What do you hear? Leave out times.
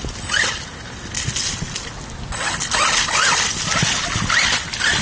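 Brushless electric motor of a 1/8-scale RC monster truck whining up and down in pitch in short throttle bursts, several times, while its tyres churn through mud and puddles.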